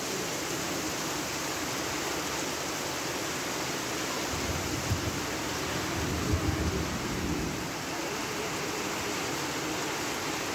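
Heavy rain pouring steadily onto a shop awning and a flooded street, with water running off the awning's edge. A low rumble swells for about three seconds in the middle.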